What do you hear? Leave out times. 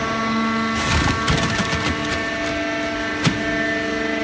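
Fully automatic horizontal waste paper baler running, its hydraulic pump and motor giving a steady hum whose tones shift as the load changes.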